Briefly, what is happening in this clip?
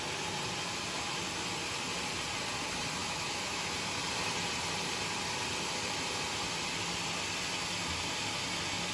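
Sawmill band-saw blade running and ripping through a mahogany log: a steady mechanical whir and hiss of the cut.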